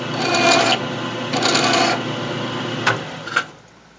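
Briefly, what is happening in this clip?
Metal lathe running steadily, spinning a miter saw armature.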